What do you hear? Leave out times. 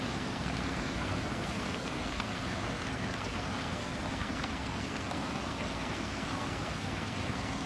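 Shallow creek water running steadily over rocks in a riffle: a continuous, even rush.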